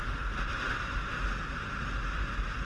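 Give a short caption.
Motorcycle on the move, heard through a helmet-mounted camera: a steady rush of wind on the microphone over a low engine and road rumble.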